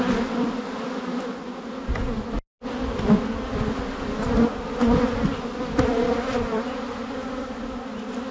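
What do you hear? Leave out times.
Honeybees buzzing in numbers as they make orientation flights in front of their hive: a steady hum with a low drone and a higher overtone.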